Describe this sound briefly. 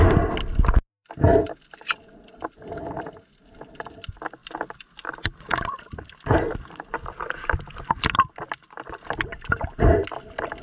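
Water gurgling and sloshing around a camera held underwater, with many scattered clicks and knocks and a couple of brief drops to silence.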